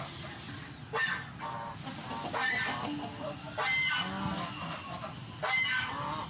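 Domestic poultry calling: four loud calls, each under a second long, about a second and a half apart.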